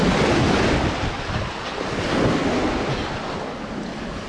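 Sea waves washing and breaking in the surf, with wind rumbling on the microphone.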